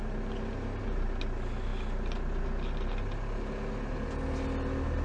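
Motorhome engine running as the vehicle drives slowly, heard from inside the cab, a steady hum that grows a little louder near the end.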